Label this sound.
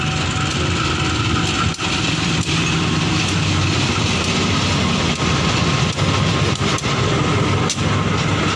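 diesel locomotive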